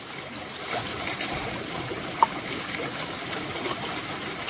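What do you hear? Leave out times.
Shallow stream running steadily, with small wet clicks of hands kneading minced meat in a plastic bowl.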